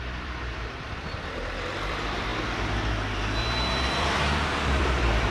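Cars driving over a railway level crossing close by, engine and tyre noise building as a hatchback and then a pickup pass. It is loudest near the end.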